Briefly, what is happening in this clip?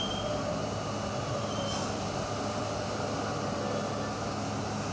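R32 subway train running underground, heard from the front of the car: a loud, steady rumble of wheels on rail with a constant low hum.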